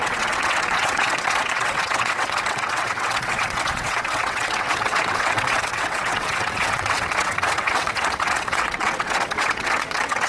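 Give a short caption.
A crowd applauding, a steady sustained patter of many hands clapping.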